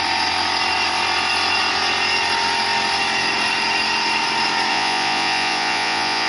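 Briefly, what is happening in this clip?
Compressed-air spray rig running steadily: a constant hiss with a steady mechanical hum underneath, as clear lacquer is sprayed onto wooden furniture.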